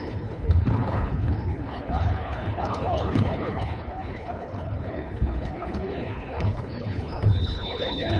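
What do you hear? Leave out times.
Basketball bouncing repeatedly on a hardwood gym floor during play, echoing in the hall.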